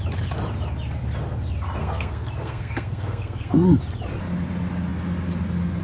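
Repeated short, high chirps over a steady low hum. About four seconds in there is one loud, short hummed 'mmm' from a man eating, rising then falling in pitch, and then a steady low tone.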